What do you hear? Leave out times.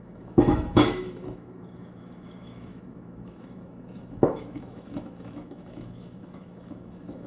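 Metal wire whisk beating thick chocolate cake batter by hand in a glass bowl, clicking and tapping against the glass in quick, uneven strokes as the flour is worked in. There are a few louder knocks.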